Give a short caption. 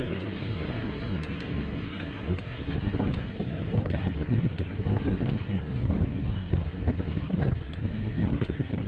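Wind rushing over the microphone of a camera mounted on a moving bicycle: a loud, gusting rumble that rises and falls as the bike rides along.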